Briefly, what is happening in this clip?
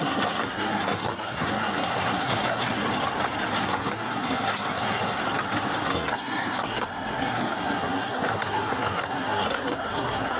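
A 15-inch gauge railway carriage running along the track: a steady rumble and rattle from the wheels and running gear, with frequent small clicks and knocks.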